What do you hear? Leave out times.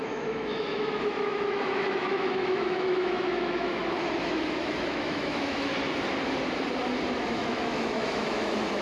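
81-717/714 metro train pulling into the station and braking to a stop. The traction motor whine falls steadily in pitch as it slows.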